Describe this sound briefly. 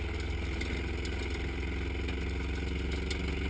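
Trophy truck's engine heard from inside the cab on a dirt trail, rising and falling in pitch with the throttle.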